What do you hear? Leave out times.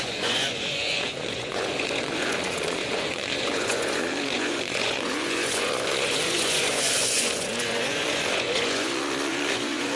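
A pack of off-road dirt bikes racing.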